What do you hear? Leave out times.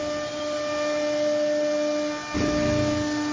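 CNC router spindle whining at a steady pitch as its bit cuts grooves into a wooden door panel, with a rough cutting hiss under the whine.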